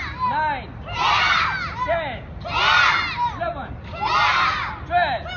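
A group of children shouting together in unison, one loud shout about every one and a half seconds, in time with taekwondo punches drilled on a count.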